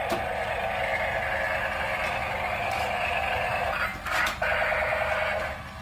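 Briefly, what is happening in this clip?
Battery-powered toy tank with clear plastic gears, its motor and gears whirring steadily as it drives, with a few light clicks.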